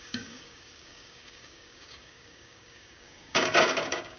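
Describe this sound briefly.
Thin potato slices sizzling in boiling lard.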